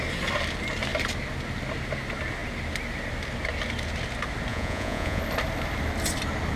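Scattered faint clicks and knocks at irregular moments as an electric airsoft AK-47 is handled, over a steady low background hum.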